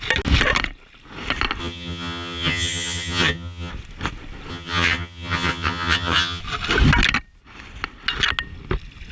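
Fast, shallow river rushing over gravel and splashing right against the camera housing, with irregular loud slaps and a few knocks and scrapes.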